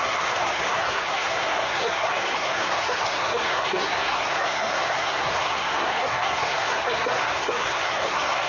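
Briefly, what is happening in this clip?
Flowing water, rushing and babbling steadily with no rise and fall.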